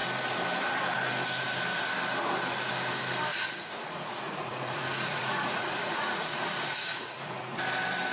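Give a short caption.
CNC laser tube-cutting machine cutting a metal tube: a steady hiss from the cutting head over a machine hum and a high whine, with two brief breaks.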